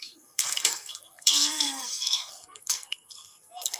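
Water splashing in a stainless steel bowl in several short bursts as hands grab at a thrashing orange fish.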